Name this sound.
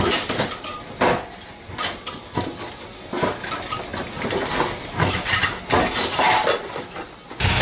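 plumbing tools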